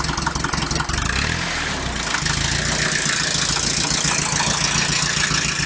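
Fiat 352C crawler tractor engine idling. Its note wavers between about one and two and a half seconds in, then runs on as an even idle.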